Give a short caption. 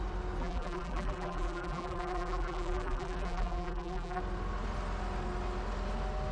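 Universal U650 tractor's four-cylinder diesel engine running steadily under load while pulling a three-furrow mounted plough.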